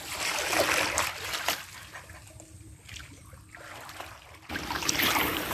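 Water splashing and lapping as a small boat moves through a flooded rice paddy. The sound is busier in the first two seconds, quieter in the middle, and rises suddenly and stays louder about three-quarters of the way in.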